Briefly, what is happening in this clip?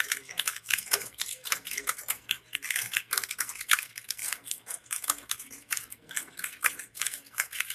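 Fast, continuous typing on a TVS computer keyboard.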